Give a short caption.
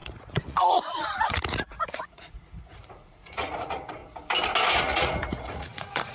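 Several sharp knocks and thuds with short bursts of voice between them.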